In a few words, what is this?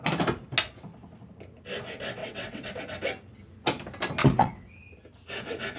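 file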